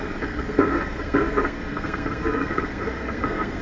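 Small amplifier speaker on a Backyard Brains SpikerBox giving a steady crackle, the "popcorn sound" of amplified nerve impulses from a severed cockroach leg while a probe touches the leg.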